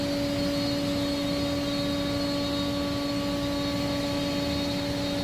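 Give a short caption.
Shoda CNC router's spindle running with a steady whine while its bit machines a panel.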